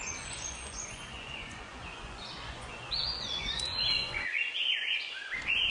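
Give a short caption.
Small birds singing.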